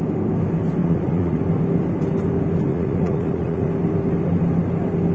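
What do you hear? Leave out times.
Jet airliner cabin noise from a seat over the wing: a steady rush of engines and airflow with a constant hum, recorded at cruise altitude.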